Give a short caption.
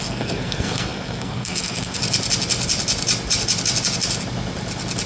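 A thin pick comb scratching and scraping through tightly coiled hair along a scalp parting, close to the microphone.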